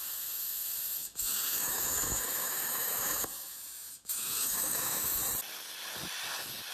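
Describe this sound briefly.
Air plasma cutter torch cutting steel plate under CNC control.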